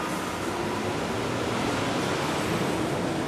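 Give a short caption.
Steady city street traffic noise.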